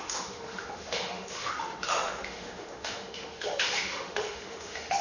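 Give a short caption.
Water splashing and churning irregularly in a plastic trough, thrashed by a homemade neodymium-magnet piston engine driven by a copper coil, with a steady low hum underneath.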